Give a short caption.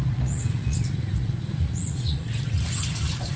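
Small birds chirping, short high calls several times, over a steady low rumble.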